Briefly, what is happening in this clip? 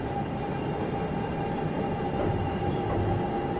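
Kintetsu 1031-series electric train heard from inside the car while accelerating: the traction motors whine in several tones that rise slowly in pitch, over wheel-on-rail rumble that grows louder.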